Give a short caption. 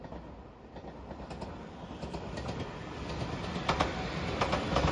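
JR 8000-series electric limited express train passing at speed, its wheels clacking repeatedly over the rail joints.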